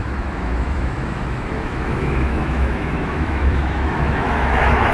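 Street traffic: a steady low engine rumble, with the hiss of a passing vehicle swelling louder near the end.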